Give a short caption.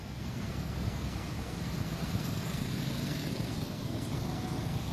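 Road traffic of motorcycles and cars moving through a railway level crossing, a steady rumble of engines and tyres.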